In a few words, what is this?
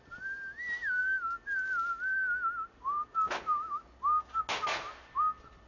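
whistling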